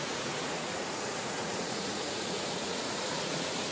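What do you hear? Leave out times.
Mountain stream rushing and splashing over boulders: a steady rush of water.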